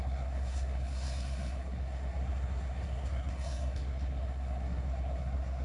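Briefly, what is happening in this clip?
A long freight train of empty ore cars rolling past steadily, with a continuous low rumble and a faint, thin squeal from the wheels.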